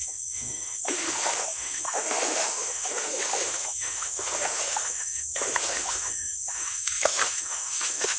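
Bare feet wading through shallow floodwater, each step a splash and slosh, coming every half second to a second. A steady high-pitched drone runs underneath.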